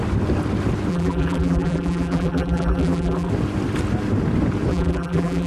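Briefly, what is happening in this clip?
Wind buffeting the microphone over the rush of choppy water against a moving boat, with the boat's motor droning steadily underneath.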